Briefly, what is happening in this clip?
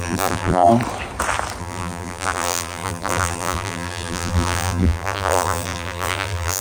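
Footsteps on a gravel driveway, irregular crunching steps.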